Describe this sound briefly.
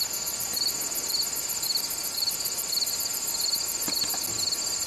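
Evening chorus of insects: a steady high-pitched pulsing trill.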